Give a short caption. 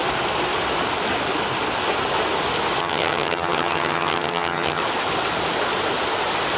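Running water from a stream: a steady, even rush with no breaks.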